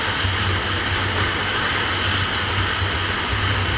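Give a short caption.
Motorcycle engine running steadily at cruising speed, with steady wind noise rushing over the microphone.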